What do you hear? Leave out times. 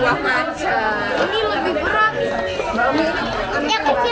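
Children's chatter: several young voices talking over one another.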